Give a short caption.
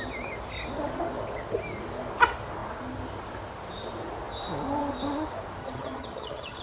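Birds calling.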